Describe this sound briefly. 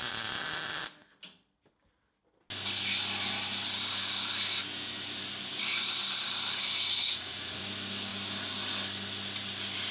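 Belt grinder running with a steady hum.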